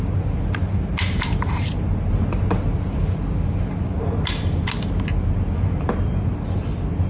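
Sharp clicks and taps as the steel probes of a wireless barbecue thermometer are pulled out of their bamboo charging case and handled. Six or so clicks in all, the loudest in two pairs, over a steady low hum.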